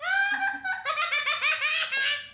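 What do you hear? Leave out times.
A young child laughing, high-pitched: a short burst.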